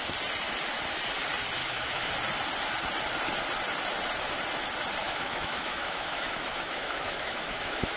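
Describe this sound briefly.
Model trains running past on a curved layout track: a steady rushing whirr of wheels on rail and small motors.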